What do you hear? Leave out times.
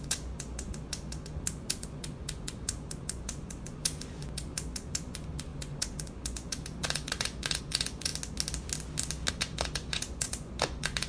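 Long polished fingernails tapping rapidly on a hard speckled countertop.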